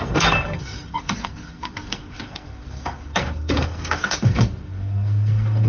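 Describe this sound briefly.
Kitchen clatter: a string of knocks and clinks from cookware and utensils being handled while cutlets are turned in a frying pan on a gas stove.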